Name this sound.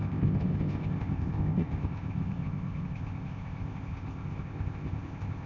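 truck engine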